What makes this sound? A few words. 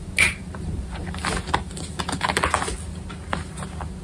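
click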